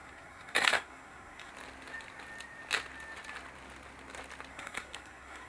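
Plastic bag of model-kit parts being handled and opened: a short loud crackle about half a second in, a sharp click a couple of seconds later, then a few light rustles and ticks.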